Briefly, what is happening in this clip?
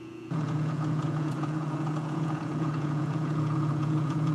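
Metalworking machine tool running with a steady hum; the sound cuts in and out abruptly at several points. In a quieter middle stretch a high-pitched squeal comes and goes, and a few sharp clicks follow before the hum returns.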